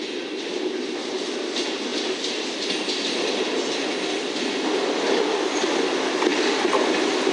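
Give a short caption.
EF65 DC electric locomotive running light, its wheels rumbling on the rails and growing steadily louder as it approaches, with faint rail-joint clicks.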